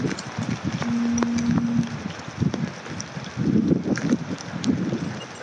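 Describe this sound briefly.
Footsteps tramping over the woodland floor, with twigs cracking underfoot and uneven rumbling from wind or handling on the phone's microphone.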